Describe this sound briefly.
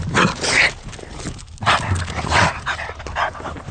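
A dog sniffing the ground: quick runs of short, breathy sniffs, broken by brief pauses.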